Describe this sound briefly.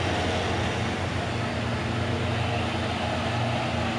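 Heavy diesel trucks climbing a steep hill, their engines running with a loud, steady low drone.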